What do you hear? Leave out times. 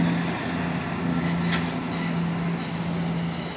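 CrossCountry diesel multiple unit's underfloor engines giving a steady low drone as the train pulls away, slowly fading as it goes. Thin high-pitched wheel squeal sits over it.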